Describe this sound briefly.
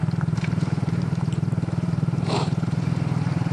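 Suzuki King Quad 300 ATV engines (four-stroke singles) running as a quad drives through a muddy water hole on a trail.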